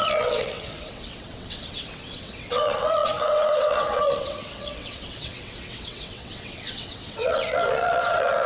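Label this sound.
rooster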